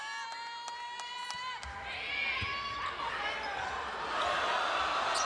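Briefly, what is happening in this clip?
A volleyball bounced repeatedly on a hardwood court before the serve, with short high sneaker squeaks.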